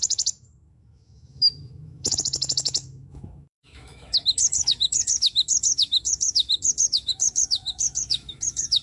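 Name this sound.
tit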